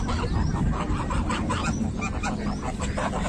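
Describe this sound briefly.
A flock of domestic geese and ducks on a pond calling: many short quacks and honks in quick, overlapping runs, over a steady low background rumble.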